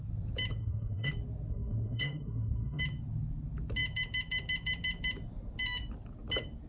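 Key-press beeps from a Humminbird Helix 7 fish finder as its buttons are pressed to scroll through the sonar colour palettes: four single short high beeps, then a quick run of about ten beeps, about seven a second, then two more.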